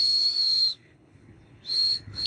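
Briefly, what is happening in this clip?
Loud, shrill whistle blown in blasts at one steady pitch.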